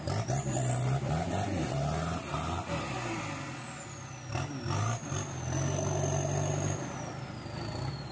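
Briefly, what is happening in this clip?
Modified off-road 4x4's engine revving hard in repeated surges, its pitch climbing and falling again and again as the wheels spin through a muddy river and up the bank, with a high whine rising and falling alongside and a few sharp knocks. Water and mud splash under the spinning tyres.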